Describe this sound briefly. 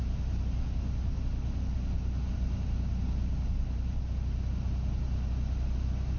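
Ashok Leyland bus's diesel engine running steadily under way, heard from inside the cab beside the driver, a constant low drone over road noise.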